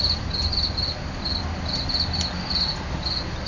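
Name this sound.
cricket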